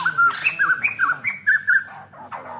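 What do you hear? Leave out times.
White-crested laughingthrush calling in rapid chattering bouts, three of them.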